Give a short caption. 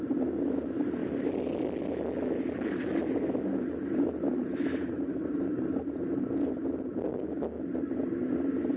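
Steady rushing wind and road noise on a camera moving along a paved road, an even, unbroken drone.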